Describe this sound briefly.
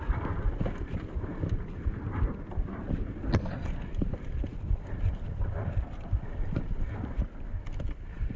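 Mountain bike ridden over a bumpy grass-and-dirt trail: wind buffeting the microphone over a steady rumble of knobbly tyres, with frequent rattles and knocks from the bike jolting over the bumps.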